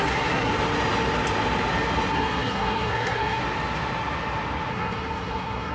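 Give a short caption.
Two BNSF rear-end distributed-power diesel locomotives and the last coil cars of a freight train running past, with steel wheels screeching on the curve.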